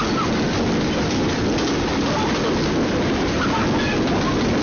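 Loud, steady roar of violent storm wind and driving rain, with faint voices a couple of times behind it.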